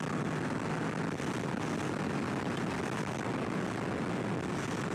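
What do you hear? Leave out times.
Kawasaki Ninja 650's parallel-twin engine running at road speed, its note mostly buried under a steady rush of wind on the microphone and shifting in pitch now and then with the throttle.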